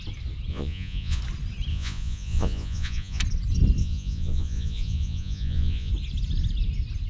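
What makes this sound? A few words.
birds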